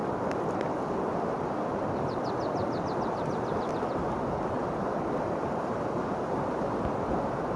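Steady outdoor rushing noise throughout. Near the middle, a bird gives a quick trill of about ten short rising notes, and two faint clicks come within the first second.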